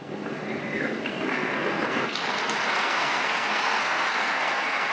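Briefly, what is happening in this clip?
Large audience applauding.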